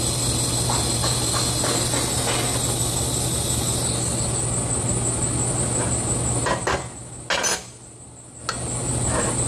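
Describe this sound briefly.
TIG welding tacks on a steel sprocket.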